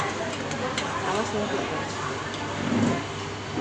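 Indistinct chatter of several voices with a steady low hum underneath, and a short spoken "oh" about a second in.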